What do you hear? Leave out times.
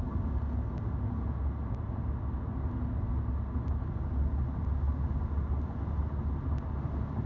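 Car road noise heard from inside the cabin at freeway speed: a steady low rumble with tyre and wind hiss.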